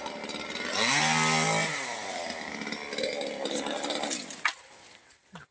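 Chainsaw running, revved up and back down about a second in, its pitch rising then falling. A sharp click near the end.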